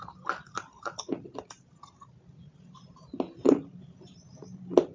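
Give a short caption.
Close-miked eating: a person biting and chewing a chocolate-coated piece of food, with irregular wet mouth clicks, smacks and soft crunches.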